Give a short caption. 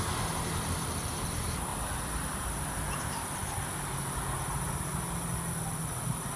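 Night insects, crickets, chirring in a steady high, even tone, over a low steady rumble.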